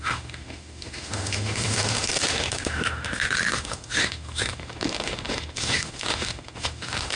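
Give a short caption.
Freeze-dried Skittles crunched and chewed right at the microphone.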